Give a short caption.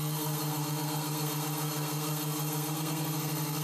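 Multirotor drone's electric motors and propellers, heard from the onboard camera: a steady hum made of several tones, whose pitch dips and recovers briefly a few times as the throttle changes.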